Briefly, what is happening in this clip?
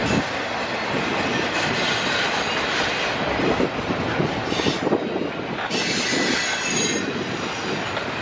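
Norfolk Southern double-stack intermodal well cars rolling past at speed, their steel wheels clacking over the rails with a continuous rolling rumble.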